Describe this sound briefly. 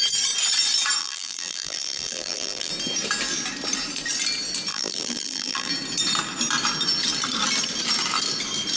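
Ceremonial shooting-club chains of office jingling as they are handled and put on.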